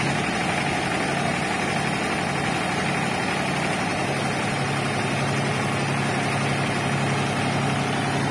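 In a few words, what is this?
tractor engine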